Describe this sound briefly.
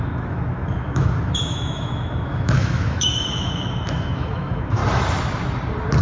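Basketball bouncing irregularly on a hardwood gym floor as it is dribbled and passed, with short high-pitched sneaker squeaks between the bounces.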